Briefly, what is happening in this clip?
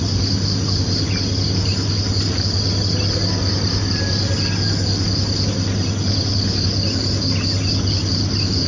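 Chorus of insects chirring in fast, steady pulses, with a low steady hum underneath.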